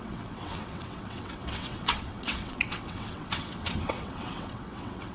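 Small scissors snipping magazine paper into little pieces: about half a dozen short, sharp snips, starting a little before the middle and spaced roughly a third to half a second apart.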